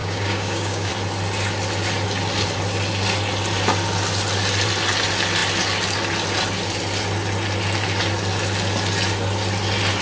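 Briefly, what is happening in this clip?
Chicken pieces in oyster-sauce gravy bubbling and sizzling in a wok, over a steady low hum.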